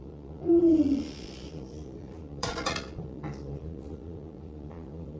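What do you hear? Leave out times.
Metal kitchen utensils clinking and scraping on a ceramic plate as marinara is ladled over spaghetti and a breaded chicken cutlet is set on top with a fork.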